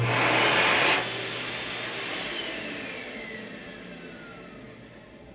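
Xlerator high-speed hand dryer switching on abruptly and blowing loudly for about a second. It then cuts off and its motor winds down, a falling whine fading away over the next few seconds.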